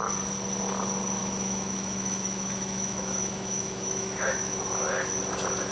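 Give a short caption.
Night chorus of frogs: short, irregular croaking calls scattered through, over a steady high-pitched insect drone and a low steady hum.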